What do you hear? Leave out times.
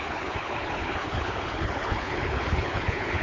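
Steady rush of whitewater from a spring-fed creek cascading through a canyon below, with wind gusting on the microphone in low, uneven rumbles.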